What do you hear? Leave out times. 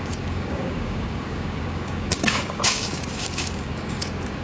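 Chopsticks and a spoon clicking and knocking against a ceramic bowl as rice noodles in curry broth are stirred and lifted.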